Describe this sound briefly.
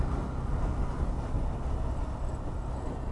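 Motorcycle engine running at riding speed, with wind noise over the microphone.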